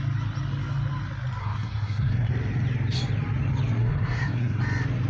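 Outdoor ambience: a steady low hum, with short birds' calls starting about halfway through.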